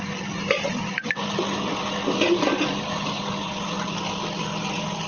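A steady low mechanical hum with a hiss over it, and a light click a little over a second in.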